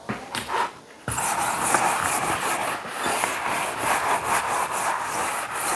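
Chalkboard eraser rubbed across a chalkboard in quick back-and-forth strokes, starting abruptly a little under one and a half seconds in.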